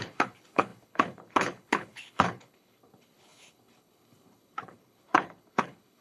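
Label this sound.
bar clamp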